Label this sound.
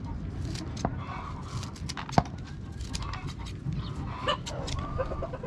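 chicken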